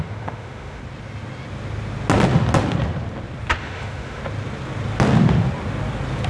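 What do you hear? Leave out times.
Aerial firework shells bursting in a display.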